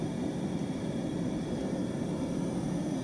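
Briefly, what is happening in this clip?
A steady low roar runs under everything, with a few faint clinks of a glass bottle against the metal pan.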